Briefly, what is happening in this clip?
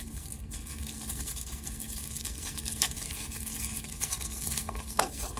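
Thin plastic toy bags crinkling and rustling as hands tear one open and handle small plastic toys.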